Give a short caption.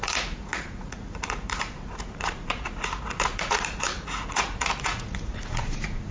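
Magnum chocolate bar wrappers crinkled and rustled close to the microphone: a dense run of sharp crackles with a few short pauses.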